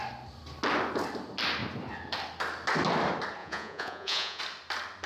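Bocha balls striking: a sharp knock about half a second in, then a string of irregular knocks and thuds, a couple to a few a second.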